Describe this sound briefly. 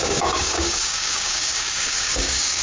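Pork belly and vegetables sizzling steadily in a stainless frying pan on a gas hob.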